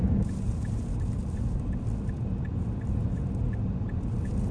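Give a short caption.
Road and wind noise inside a Tesla Model X driving on a highway through a sandstorm: a steady low rumble with hiss that swells and fades.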